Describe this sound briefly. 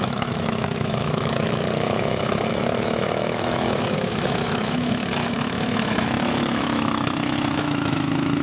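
Several racing riding lawn mowers' small engines running at speed over a dirt track, their pitch rising and falling as they accelerate and pass, with a broad rushing noise underneath.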